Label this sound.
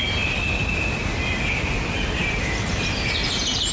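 bird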